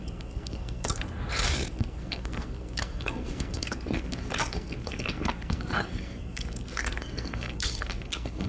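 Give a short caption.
Close-up eating sounds: someone chewing spoonfuls of avocado ice cream, with wet mouth clicks and smacks coming irregularly throughout, over a steady low hum.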